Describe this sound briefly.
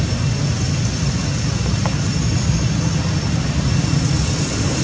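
Steady low rumble of outdoor background noise, even and unbroken, with faint steady high tones above it.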